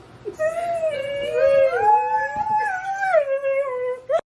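Borzoi howling: one long wavering howl that rises and falls in pitch and cuts off suddenly near the end.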